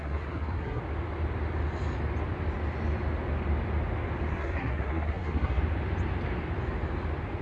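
Steady outdoor background noise with a fluctuating low rumble and a few faint high chirps.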